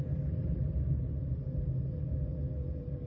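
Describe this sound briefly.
A car driving slowly, its engine and tyres making a steady low rumble with a hum that drifts slightly up and down in pitch.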